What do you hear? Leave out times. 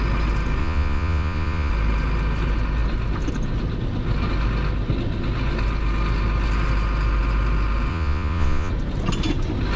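Chenglong 375 heavy truck's diesel engine running steadily while driving, heard inside the cab, with a low rumble and several steady tones.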